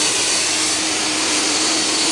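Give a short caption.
Electric cold-fog (ULV) generator running steadily while spraying insecticide solution as a fine mist: a constant motor whine over a rushing hiss of air.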